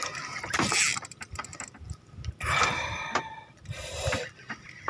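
Spinning reel being cranked in short spells against a hooked fish pulling on a bent rod: faint, irregular metallic clicking and rattling.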